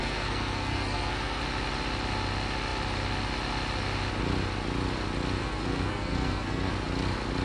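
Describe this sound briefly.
An engine idling steadily with a regular low throb.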